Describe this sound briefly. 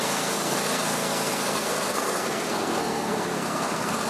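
Wood-Mizer LX150 portable band sawmill running steadily with its engine at a constant pitch.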